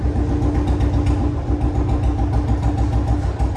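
Royal Enfield Bullet's single-cylinder engine idling with a steady, evenly pulsing low thump.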